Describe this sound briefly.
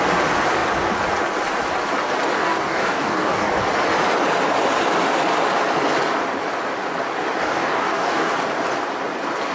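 Sea waves washing in and breaking over shoreline rocks.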